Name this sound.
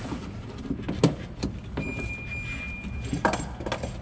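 clutch line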